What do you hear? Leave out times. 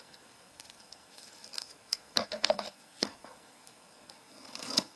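Paper rustling and crinkling in bursts as a paper airplane's tail is handled and folded by hand, with a few sharp clicks.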